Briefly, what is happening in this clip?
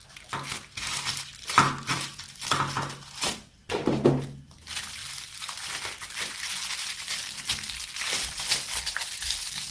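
Plastic bubble wrap crinkling and crackling as it is pulled off a bottle by hand.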